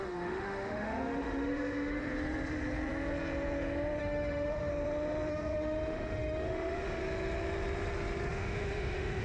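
A 72-volt, 5000-watt electric pit bike's motor whining under sustained acceleration, its pitch climbing slowly and steadily as speed builds, over a heavy rush of wind and road noise.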